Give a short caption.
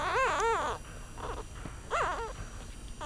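One-week-old Cavalier King Charles Spaniel puppies crying: about six high-pitched, wavering squeals with short gaps, the last two brief.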